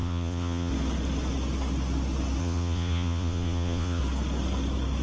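Boat engine running with a steady low drone.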